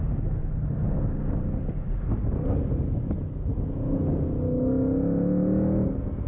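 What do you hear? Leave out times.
2022 Ford Shelby GT500's supercharged 5.2-liter V8, heard from inside the cabin at track speed. The engine pitch climbs again and again under hard acceleration and drops off sharply at each shift and lift for braking.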